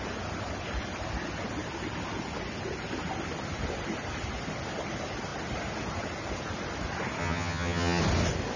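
Fast stream rushing over rocks, a steady wash of water noise. Near the end, a loud rush of noise lasting about half a second, the loudest thing here.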